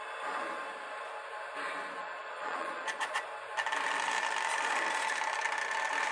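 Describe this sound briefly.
Prewar Lionel 1668E torpedo steam locomotive running on three-rail O-gauge track, its electric motor and gears giving a steady whine over the rolling of the wheels.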